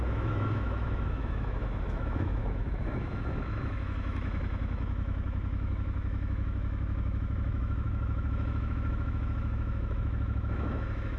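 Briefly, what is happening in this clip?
Triumph Scrambler 1200 XE's 1200 cc parallel-twin engine running as the motorcycle is ridden.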